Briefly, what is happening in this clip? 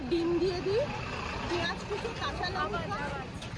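People talking over a steady low rumble of passing vehicle traffic.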